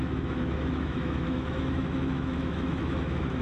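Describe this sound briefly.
Self-propelled John Deere forage harvester chopping maize, with the tractors pulling silage trailers running alongside it: a loud, steady machinery drone with a steady hum.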